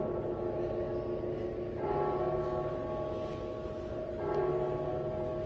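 A deep bell tolling slowly from the dance's recorded soundtrack, three strokes about two and a half seconds apart, each ringing on until the next.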